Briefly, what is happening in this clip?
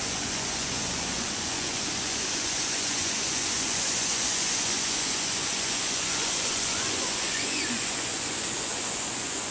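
Waterfall and river rapids rushing in a steady hiss.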